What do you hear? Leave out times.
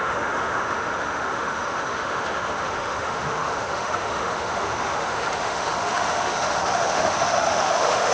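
Gauge 0 (7mm scale) model train, an LNER B1 locomotive hauling Pullman coaches, running along garden-railway track: a steady rumble of wheels on rail.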